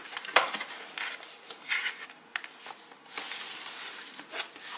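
A cardboard cake box being opened and handled: a couple of sharp knocks at the start, then dry rustling and scraping of cardboard, the longest stretch just past the middle.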